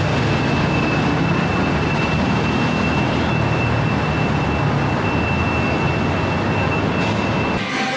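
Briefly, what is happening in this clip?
City street traffic noise, a steady wash of passing vehicles, with a thin steady high whine through most of it.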